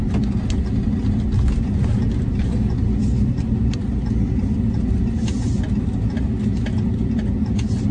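A pickup truck driving, heard from inside the cab: a steady low rumble of engine and road noise, with a few faint ticks.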